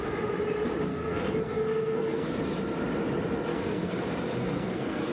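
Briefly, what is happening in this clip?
Ezh3 metro car accelerating out of a station.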